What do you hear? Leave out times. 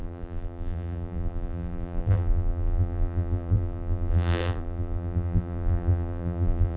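Steady electrical hum under irregular low thumps and rubbing of a clip-on lapel microphone against a shirt.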